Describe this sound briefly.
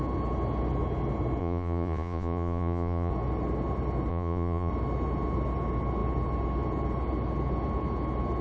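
Steady cabin noise of a Boeing 737-800 in flight: its CFM56 jet engines and the airflow make a constant rushing drone with a steady high whine.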